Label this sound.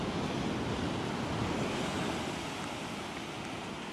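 ocean waves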